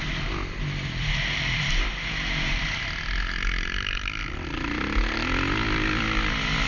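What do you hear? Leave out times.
Dirt bike engine being ridden hard, revving up and down through the gears, with wind rushing over the on-bike camera's microphone.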